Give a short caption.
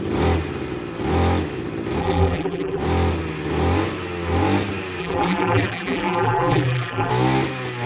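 Maruyama MKF330 brush cutter's 33cc two-stroke engine revved again and again on the throttle.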